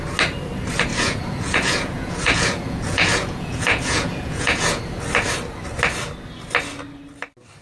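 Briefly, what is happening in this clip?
Kitchen knife slicing a cucumber into rounds on a wooden cutting board.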